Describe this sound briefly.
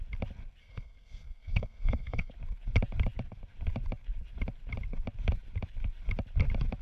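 Hiker's footsteps crunching on snow and ice: a rapid, irregular run of sharp crunches, over low rumbling on the microphone.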